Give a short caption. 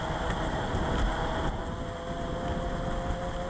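Electric motor of a radio-controlled model boat (1620 kV, 3S battery, 45 mm plastic propeller) whining steadily over the rush of water from its wake.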